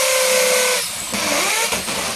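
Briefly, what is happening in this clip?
Total 850 W corded hammer drill in hammer mode, boring an 8 mm masonry bit into concrete: a loud, steady whine with hammering noise.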